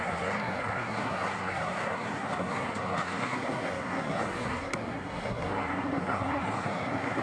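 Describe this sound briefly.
Hydraulic excavator's diesel engine running steadily as it works, a constant drone with no let-up.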